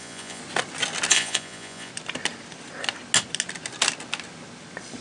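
Scattered light clicks and taps of a plastic multi-disc DVD case and its clear disc trays being handled, with one sharp click a little over three seconds in.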